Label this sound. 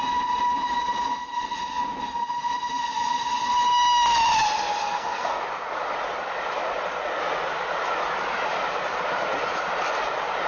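steam whistle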